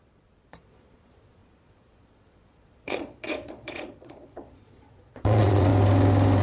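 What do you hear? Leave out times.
Sieg C3 mini metal lathe running while a carbide tool faces the cut end of a 12 mm steel socket held in the chuck.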